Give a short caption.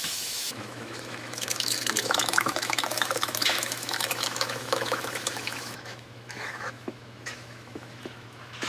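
Liquid poured into a pan of chickpeas and stirred with a spoon.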